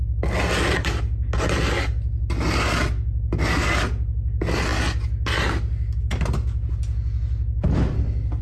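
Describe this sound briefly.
Hand sanding with a sanding disc.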